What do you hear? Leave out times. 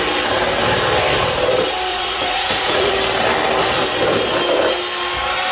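Electric hand mixer running steadily, its beaters whisking a thick cream-cheese cheesecake mixture.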